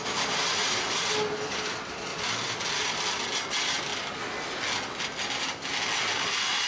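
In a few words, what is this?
freight train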